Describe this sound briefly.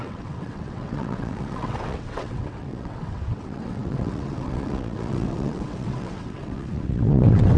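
Wind rushing over the microphone of a camera carried in a fast downhill run on snow, with the scrape of edges sliding on the snow.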